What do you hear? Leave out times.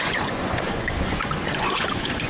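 Creek water splashing and sloshing close by, in many irregular splashes over a steady rush of flowing water.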